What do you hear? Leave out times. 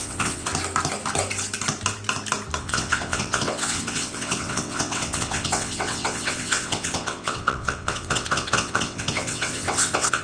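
A metal spoon stirring a ricotta, egg yolk and sugar mixture in a stainless steel bowl, scraping and clicking against the bowl in quick, continuous strokes.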